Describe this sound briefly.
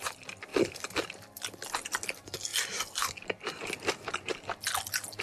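Close-up biting and chewing of crispy battered fried chicken skin: a dense, irregular run of sharp crunches.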